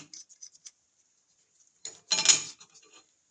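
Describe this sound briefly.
Scattered metallic clicks and clinks as a steel clutch spring compressor tool is handled and threaded into the centre of a Norton Commando diaphragm-spring clutch pressure plate.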